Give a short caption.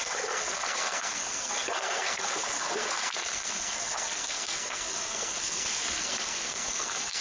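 Footsteps wading through a shallow jungle river.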